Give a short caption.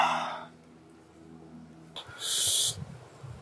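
A man breathing raggedly.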